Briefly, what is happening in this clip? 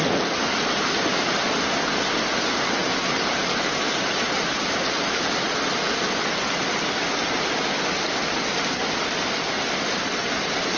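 Heavy rain pouring down steadily on muddy ground, puddles and roofs, a dense, even hiss.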